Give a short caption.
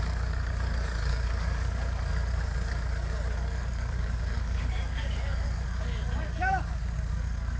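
Engine of a self-propelled high-clearance boom sprayer running steadily as the machine drives along, its note shifting several times.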